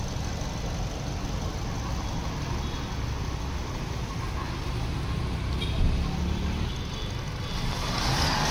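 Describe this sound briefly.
Maruti Ertiga four-cylinder petrol engine, breathing through an open cone air filter, idling steadily.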